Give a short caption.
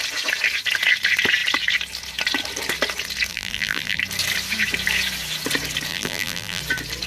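An egg frying in hot oil in a steel wok, sizzling and crackling, with a metal spatula scraping and clicking against the wok as it pushes the egg around.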